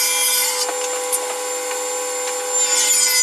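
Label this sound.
table saw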